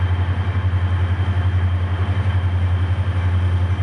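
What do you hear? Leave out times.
A freight train's lashed-up EMD diesel locomotives approach and pass with a steady, loud low engine rumble.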